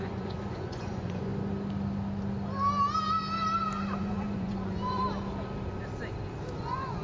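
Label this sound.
jet airliner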